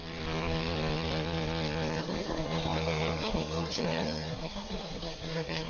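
May bug (cockchafer) buzzing with its wings in flight: a loud, steady low drone whose pitch wavers slightly, starting abruptly just after the beginning.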